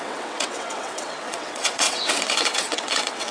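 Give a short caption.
Crackling and rustling of a ficus's fine roots being handled and pressed around a small figurine.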